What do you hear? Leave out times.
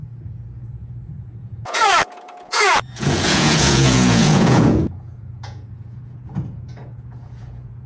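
Cordless drill motor run in short bursts while driving air-suspension valve fittings.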